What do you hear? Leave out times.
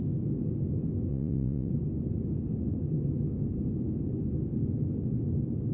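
Airliner cabin noise: the jet engines and rushing air heard from inside the passenger cabin as a steady, even low rumble.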